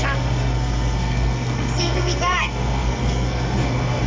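Steady low rumble of city street traffic, with a child's voice breaking in briefly about two seconds in.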